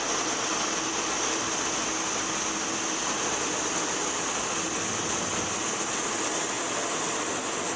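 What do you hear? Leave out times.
A-10 Thunderbolt II in flight: its twin turbofan engines and the rushing airflow make a steady, dense noise.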